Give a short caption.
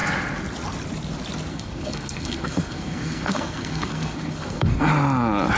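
Kayak paddle dipping and dripping in still floodwater, with small trickles and ticks of water.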